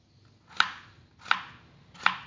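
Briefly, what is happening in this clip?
Knife chopping a raw potato into small cubes on a plastic cutting board.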